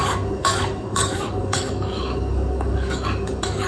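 Metal spoon clinking and scraping against a ceramic bowl while scooping out thick beetroot puree: about four sharp clicks in the first two seconds, then a few fainter ones.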